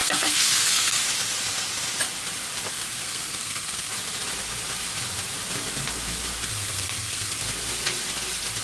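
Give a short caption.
Sliced onion and capsicum sizzling in hot oil in a frying pan while a metal spoon stirs them, scraping and clicking against the pan.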